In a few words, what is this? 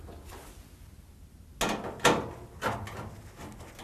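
nut driver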